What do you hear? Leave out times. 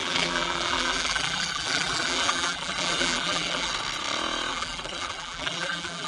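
Dirt bike engine running and revving up and down, with water splashing, as the bike rides through a shallow, rocky river.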